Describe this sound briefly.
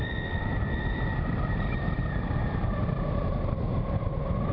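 Electric motor and propeller of a Skywalker FPV model plane running steadily, heard through the onboard GoPro as a wavering whine under heavy wind rush on the microphone.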